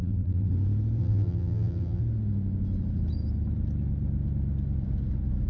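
A 5.3-litre V8 truck engine running loud through a broken exhaust while driving, heard from inside the cab. Its note climbs about half a second in and settles back down a couple of seconds later, as the truck picks up speed and then eases off.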